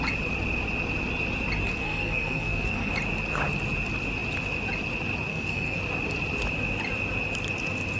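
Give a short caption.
Dog eating fried rice from a plastic takeaway container, with scattered soft chewing and lapping clicks. A steady high-pitched whine runs underneath.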